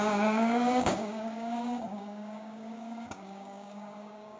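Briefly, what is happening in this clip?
Rally cars accelerating hard out of hairpins one after another, engines revving high and dropping with each gear change, with tyre squeal. Several cars pass in turn, the sound rising as each approaches and falling away, with abrupt cuts between them.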